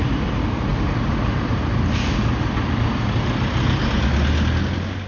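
Vehicle engines running with a steady low rumble, with a short hiss of air about two seconds in. A van passes close near the end, deepening the rumble. The sound cuts off abruptly at the end.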